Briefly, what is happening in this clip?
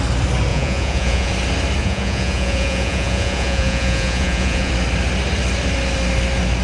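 Heavy diesel engine of earthmoving machinery working under load, swelling and easing in two long cycles.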